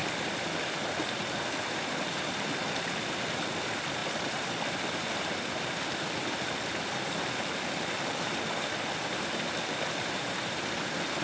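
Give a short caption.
Small woodland waterfall: creek water pouring over a jam of sticks and logs with a steady, even rushing splash.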